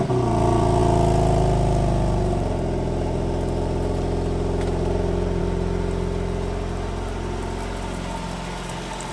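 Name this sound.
car engine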